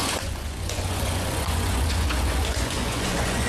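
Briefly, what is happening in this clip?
A group of road cyclists riding off past the microphone: a steady low rumble with scattered sharp clicks from the bikes.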